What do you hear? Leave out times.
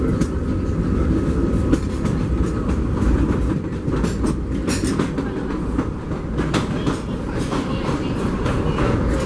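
Open-sided railroad passenger car rolling along the track, a steady low rumble with clickety-clack of the wheels.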